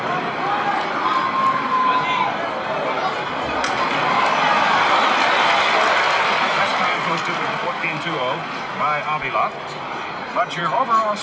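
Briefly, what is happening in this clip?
Low stadium crowd murmur.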